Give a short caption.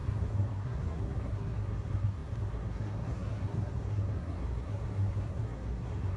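Cessna 208 Caravan amphibian's single turboprop engine and propeller droning steadily, heard from inside the cockpit on a low approach over water.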